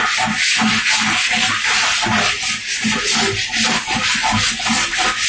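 Felt blackboard duster rubbing chalk off a chalkboard in quick back-and-forth strokes, about three a second.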